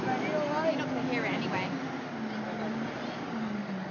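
Several people talking and chatting at once nearby, their voices overlapping.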